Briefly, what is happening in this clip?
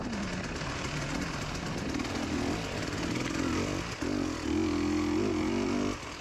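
Motorcycle engine running under way, its pitch rising and falling again and again as the throttle is opened and closed.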